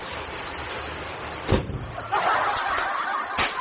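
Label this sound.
matchstick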